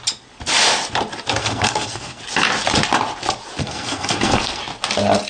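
Scissors slicing through packing tape along the seam of a cardboard shipping box, with irregular scraping, rustling and tapping of the cardboard as it is handled.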